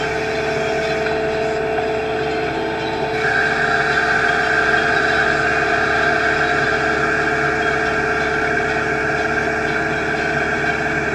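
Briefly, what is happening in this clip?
Siloking self-propelled feed mixer wagon running steadily, heard from inside its cab: engine and hydraulic drive.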